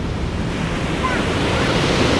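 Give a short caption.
Mediterranean sea surf breaking on a beach.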